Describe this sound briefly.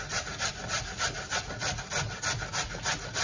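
A carrot being grated on a stainless-steel box grater into a bowl, with quick, even rasping strokes.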